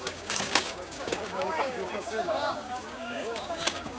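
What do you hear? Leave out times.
Unclear chatter of several people talking at an open-air market.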